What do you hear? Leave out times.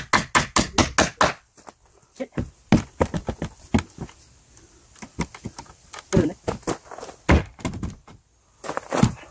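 Hammer driving large nails into the wooden stair frame: three fast runs of sharp strikes.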